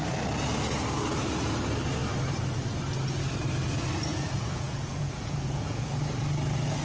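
Steady, loud rumbling background noise with a low hum running through it.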